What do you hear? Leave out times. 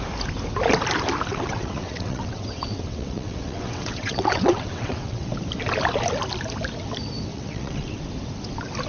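Kayak paddle strokes dipping and splashing in calm water, with drips off the blades, coming in groups of several strokes with quieter gaps between.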